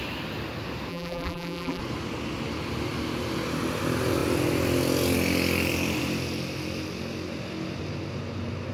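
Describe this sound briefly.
City street traffic.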